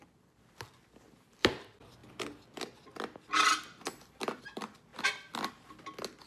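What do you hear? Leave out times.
Steel hand tools knocking, tapping and prying at a cowboy boot's nailed heel and sole.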